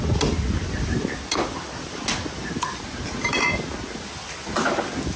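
Cleaver hacking open the top of a young green coconut: about six sharp knocks, roughly a second apart, the loudest a little over a second in.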